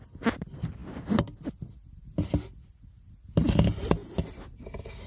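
Intermittent metal clinks and scrapes, about one every second, of bolts and hand tools being handled while turbo mounting bolts are fitted.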